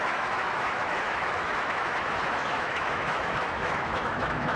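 Audience applauding: a crowd of people clapping steadily.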